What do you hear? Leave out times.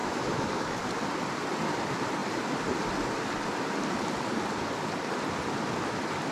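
Small mountain stream running steadily over rocks and shallow riffles, an even rush of water.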